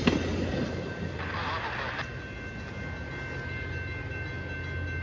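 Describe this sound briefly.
VIA Rail passenger cars rolling by on steel wheels, with a steady low rumble and sharp clicks of wheels over rail joints.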